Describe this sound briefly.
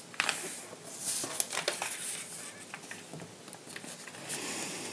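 A sheet of paper being folded by hand on a wooden table: faint, intermittent rustling and crinkling as the corner flaps are folded in and the creases pressed flat, with a few sharp clicks.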